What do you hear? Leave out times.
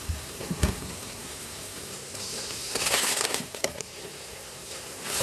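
Chicken frying in a pan, a steady low sizzle.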